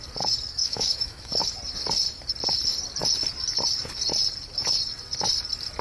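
Horse's hooves striking a gravel road in a slow, high-stepping trot: regular knocks about two a second. A high, pulsing chirring runs behind them.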